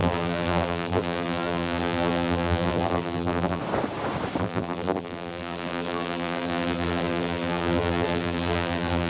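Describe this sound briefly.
White water rushing and churning along the side of a moving cruise ship's hull, mixed with wind buffeting the microphone.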